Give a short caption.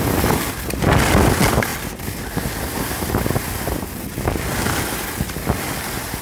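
Skis sliding and scraping down a groomed run with wind rushing over the microphone, a steady noise broken by irregular rubs and knocks from the phone carried in the skier's coat.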